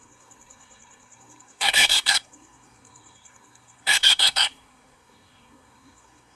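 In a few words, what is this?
parakeet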